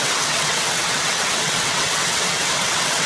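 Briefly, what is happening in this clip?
A low, wide waterfall pouring over stepped rock ledges into a pool: a steady, unbroken rush of falling water, bright and hissy with little low rumble.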